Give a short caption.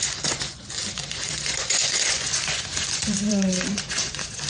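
Plastic bubble wrap crinkling as it is handled and pulled open, in several short bursts of rustling.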